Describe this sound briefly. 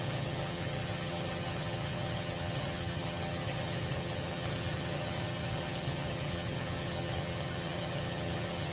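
Aoyue 968 hot air station's air pump running steadily, a hum over the hiss of air blowing through the hot air hose.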